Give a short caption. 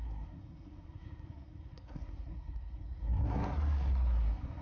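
Audi SQ7 4.0 TFSI twin-turbo V8 revved in short blips while standing, heard from the exhaust tips, five throttle blips in all. The first two are lighter, with the exhaust flaps under standard control. The last three are louder with a heavier low rumble, with the flaps held open by the CB2 flap controller.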